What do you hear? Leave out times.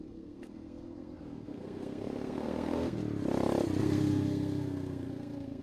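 125cc single-cylinder air-cooled engine of a Monkey Racer replica motorcycle running as the bike rides past.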